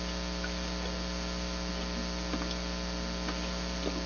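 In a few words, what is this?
mains hum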